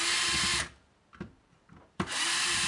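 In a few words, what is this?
electric screwdriver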